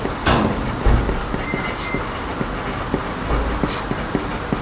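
A pen writing on paper: faint, irregular scratching and small ticks of the tip as words are written, with two louder brief scrapes, about half a second in and near the end.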